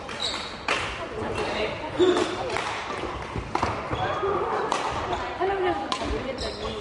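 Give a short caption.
Badminton rackets striking shuttlecocks in rallies on several courts, giving many sharp, irregular hits, over indistinct chatter echoing in a large sports hall.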